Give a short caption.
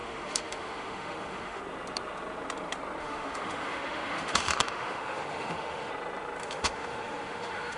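Steady drone of a distant helicopter.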